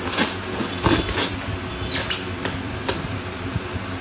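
An accessories box being opened and handled: scattered clicks, taps and scratchy rustles over a steady low hum.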